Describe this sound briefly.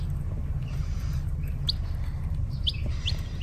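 Baby chicks peeping: short, high chirps coming singly and in quick runs, over a steady low rumble.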